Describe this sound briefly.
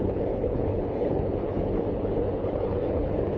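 Steady rush of wind over the microphone while riding at about 50 mph, with the Honda Monkey 125's single-cylinder engine running at a constant cruising speed underneath.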